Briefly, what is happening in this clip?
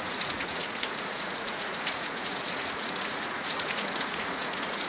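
Heavy rain falling steadily on a stone-paved patio and tree leaves: an even hiss with many fine drop splashes.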